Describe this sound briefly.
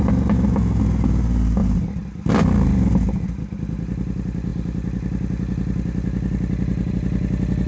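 Yamaha YZF-R7's parallel-twin engine through a Vandemon titanium exhaust with carbon muffler.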